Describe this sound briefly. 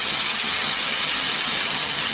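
Stew boiling hard in a wok.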